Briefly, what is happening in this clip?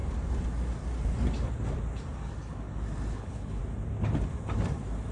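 Small manual car's engine and road noise heard from inside the cabin, a steady low rumble while driving slowly, with a few faint knocks.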